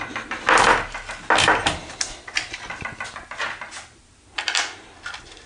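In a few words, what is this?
bicycle chain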